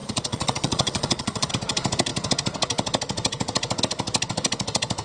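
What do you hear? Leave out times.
The Fiat S76's 28.4-litre four-cylinder engine running at low speed, its open exhaust sounding as a rapid, even hammering of firing pulses.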